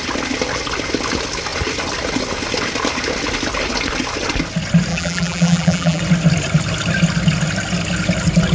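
A thin stream of water pouring steadily from a wall fountain's spout and splashing into the basin below. About halfway through the sound turns duller, with a steady low hum underneath.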